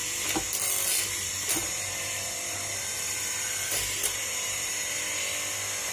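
Bull Tool 750-watt hollow-chisel wood mortiser running with a steady motor whine, with several short knocks as the lever drives the chisel into the timber and the piece is shifted.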